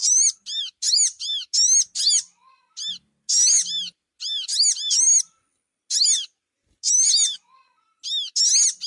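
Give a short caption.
Olive-backed sunbirds calling, played as a lure track.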